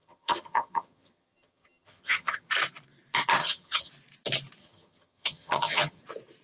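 Plastic packaging of a Shopkins blind basket crinkling and rustling in the hands as it is opened, in short bursts with brief pauses between.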